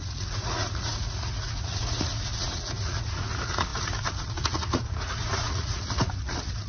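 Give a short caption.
Plastic sheeting and bubble wrap crinkling and rustling as it is pulled off a packed item by hand.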